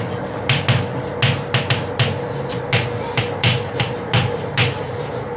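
Chalk writing on a chalkboard: a string of sharp, irregular taps and clicks as the chalk strikes and lifts off the board with each stroke of handwriting.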